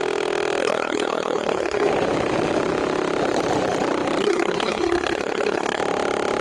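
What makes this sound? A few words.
mini bike engine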